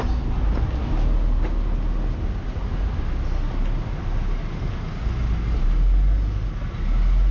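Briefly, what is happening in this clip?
Street traffic: motor vehicles passing on a city road with a steady low rumble.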